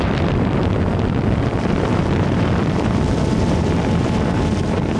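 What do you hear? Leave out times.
DJI Phantom 2 quadcopter's propellers and motors humming steadily, picked up by its own onboard camera with wind on the microphone; the hum's pitch shifts up and down now and then as the drone manoeuvres.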